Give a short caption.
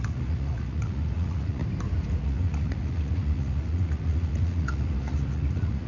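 Pickleball paddles striking the plastic ball in a rally at the net.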